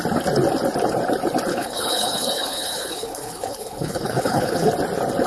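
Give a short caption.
Scuba diver breathing through a regulator underwater.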